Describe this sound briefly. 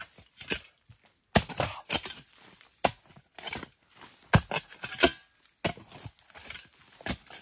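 Long-handled digging hoe chopping repeatedly into earth among bamboo roots.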